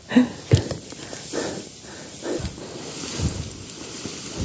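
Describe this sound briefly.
Heavy breathing and the rustle of tall grass as the rider moves beside the stopped dirt bike.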